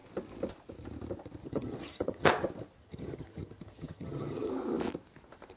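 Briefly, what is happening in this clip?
A man straining with low effort grunts as he heaves on a long 3/4-inch drive ratchet extended with a pipe, working to break loose a very tight crankshaft pulley bolt, with faint clicks and creaks from the tool.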